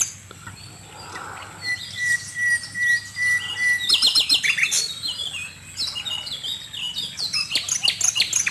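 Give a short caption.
Several wild birds calling around the pond: rapid chirping trills and rattles come and go.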